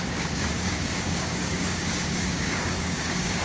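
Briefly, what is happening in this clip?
Compressed air hissing from a hand-held air gun as the car's panels are blown off before painting. It comes in long spells.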